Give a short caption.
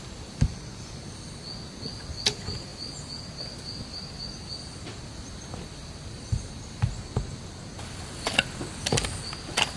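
Forest ambience.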